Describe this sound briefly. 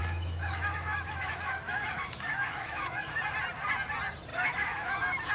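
A large flock of several hundred geese flying overhead, honking continuously, with many calls overlapping without a break.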